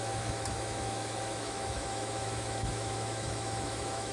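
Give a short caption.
Steady whir of cooling fans in rack-mounted radio amplifier and power-supply units, with a low hum and a faint steady high whine.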